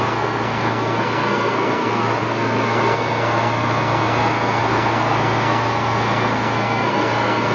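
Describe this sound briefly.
Circular sawmill running with no log in the cut: the power unit and spinning blade give a steady, even drone with a strong low hum that does not change.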